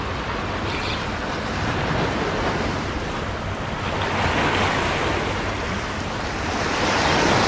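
Small sea waves washing and breaking against a rocky shoreline, with wind buffeting the microphone; the wash swells about four and a half seconds in and again near the end.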